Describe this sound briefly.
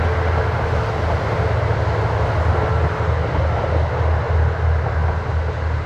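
Diesel train approaching and passing, its engine humming under the rumble of wheels on rail.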